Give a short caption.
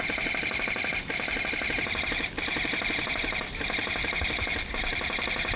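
Airsoft electric rifle firing long full-auto bursts.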